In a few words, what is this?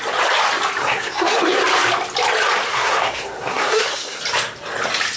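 footsteps in water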